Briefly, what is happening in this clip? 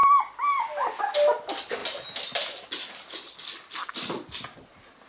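Four-week-old whippet puppy whimpering.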